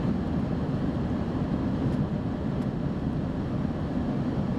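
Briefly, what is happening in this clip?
Cabin noise of an Embraer ERJ 145 regional jet climbing out after takeoff: a steady, loud rush from its two rear-mounted turbofan engines and the airflow past the fuselage, heaviest in the low range with a faint steady hum.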